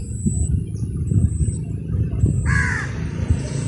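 A bird giving a harsh call about two-thirds of the way through, with another starting at the very end, over an uneven low rumble.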